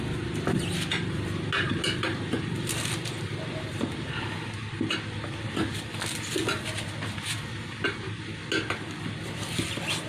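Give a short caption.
Steel tyre lever scraping and clinking against a chrome spoked motorcycle wheel rim as the tyre bead is levered back on over a new inner tube: irregular metallic clinks and scrapes.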